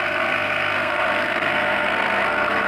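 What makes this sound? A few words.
coffee machine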